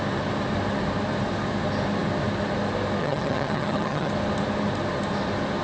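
Steady hum and whir of machine or cooling fans, with a low hum running under it. A few faint light ticks come near the end.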